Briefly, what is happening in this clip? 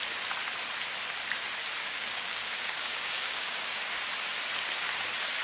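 Heavy rain falling steadily, with scattered sharp hits of single drops.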